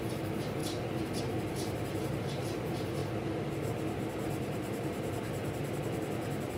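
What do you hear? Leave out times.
Graphite pencil shading on drawing paper: quick back-and-forth strokes of a Ticonderoga pencil scratching softly, coming in spells, over a steady low hum.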